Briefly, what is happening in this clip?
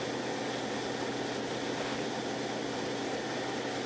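Subaru-engined Zenith CH 701 light aircraft heard from inside the cockpit in flight: the engine and propeller run at a steady, unchanging drone.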